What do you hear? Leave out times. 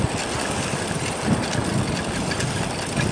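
Steady rushing wind and tyre noise of a bicycle riding along an asphalt path, with an uneven low rumble.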